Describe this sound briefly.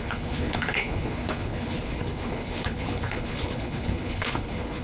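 Glassware being handled and cocoa powder being poured from a paper packet into a glass mug: small clicks and taps, packet crinkles and a soft rustling hiss, over a steady low hum in the room.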